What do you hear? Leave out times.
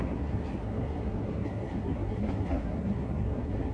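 KiHa 48 diesel railcar running along the line: a steady engine drone with wheel and track noise and occasional clicks from the rails, heard from inside the car.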